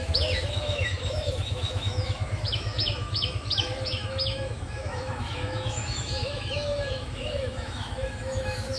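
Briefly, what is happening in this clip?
Birds calling around a rural pond: repeated runs of quick high chirps from small songbirds over lower, wavering calls.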